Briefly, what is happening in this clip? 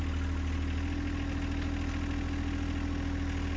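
John Deere 2025R compact tractor's three-cylinder diesel engine running steadily.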